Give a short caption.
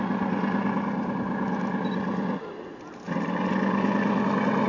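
Diesel locomotive hauling a loaded coal train.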